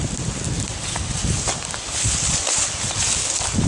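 Footsteps on dry, crumbly garden soil and grass: irregular soft thuds with light rustling and a faint hiss in the background.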